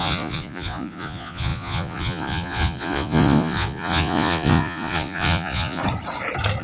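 Powertrac Euro 50 tractor's diesel engine running as the tractor drives slowly across the field pulling a trailer, with rattling.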